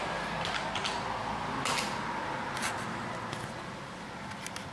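Computer keyboard keys clicking: about seven separate keystrokes, the sharpest about two seconds in, over a steady background hum.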